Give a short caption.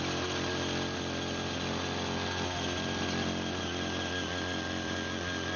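Ching Yee CY80 power tiller's small engine running steadily while its rotary tilling blades churn loose red clay.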